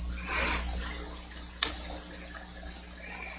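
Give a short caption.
Crickets chirring in a steady, high-pitched drone.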